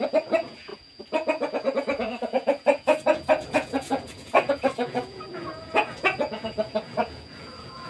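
Chickens clucking, a rapid run of short calls that pauses briefly about half a second in, with a steady thin high whine behind.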